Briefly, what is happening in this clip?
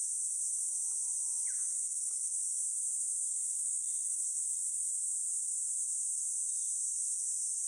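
Cicadas droning in a steady, high-pitched chorus.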